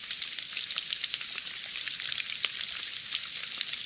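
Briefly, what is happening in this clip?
Rain falling into a puddle: a steady, dense patter of small drops splashing into water, heard as a fine, even hiss full of tiny ticks, with almost nothing deep in it.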